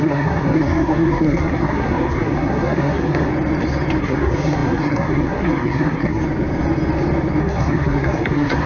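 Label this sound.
reversing alarm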